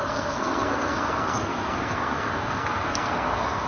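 A few faint, short, high chips from small birds, one about one and a half seconds in, over a steady low background rush.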